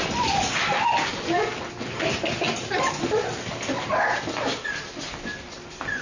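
Keeshond puppies whimpering and yipping in short squeaks while they play-wrestle, with some scuffling. The squeaks thin out and grow quieter near the end.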